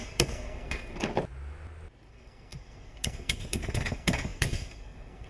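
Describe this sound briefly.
Kitchen scissors and a knife cutting through the shells of boiled mud crabs on a cutting board: irregular sharp cracks, snips and knocks.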